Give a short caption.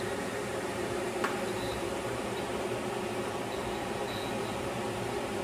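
Steady hum from a powered-up Haas Mini Mill CNC vertical machining centre with its spindle stopped.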